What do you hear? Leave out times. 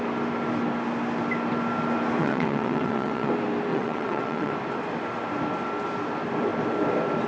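Running sound inside a JR 205 series electric train, heard aboard motor car MoHa 205-608: the MT61 traction motors hum at an even pitch over the rumble of wheels on rail, with the train at a steady speed.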